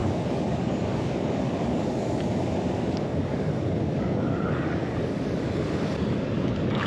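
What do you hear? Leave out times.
Steady rushing noise of flowing water.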